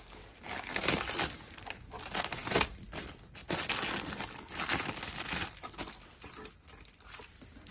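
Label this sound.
plastic wrap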